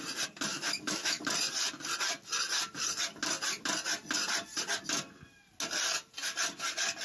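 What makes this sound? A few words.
scraping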